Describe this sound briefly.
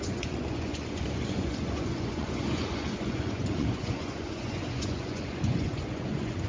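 Steady rain and wind noise.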